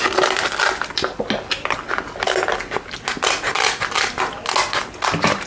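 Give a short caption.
Close-miked shell cracking and snipping: a king crab leg's shell is cut with kitchen scissors while other seafood shells are broken open by hand, giving a run of irregular sharp cracks and snips.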